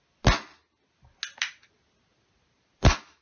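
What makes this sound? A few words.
airsoft revolver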